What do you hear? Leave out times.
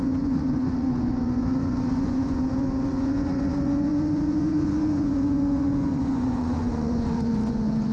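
2017 BMW S1000RR's inline-four engine, with an Akrapovic exhaust, running hard at high revs.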